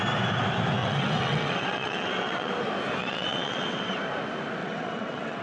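Football stadium crowd noise: a steady wash of many voices, with several shrill whistles from fans rising and falling over it in the first few seconds.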